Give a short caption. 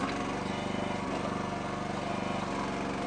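Small gas engine of a towable mini backhoe running steadily while it digs. A higher whine comes in briefly a few times as the boom and bucket hydraulics are worked, with a few sharp knocks.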